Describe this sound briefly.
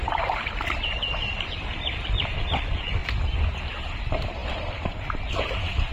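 Splashing and squelching of thick mud and muddy water as a person wades through it and grabs at fish, in irregular short splashes.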